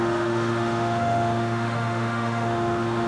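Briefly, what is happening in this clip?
Hydraulic power unit of a 500-ton scrap metal baler running steadily: an even machine hum with a whine of several held tones.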